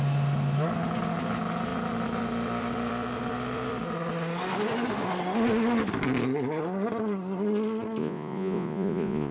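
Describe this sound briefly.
Rally car engines.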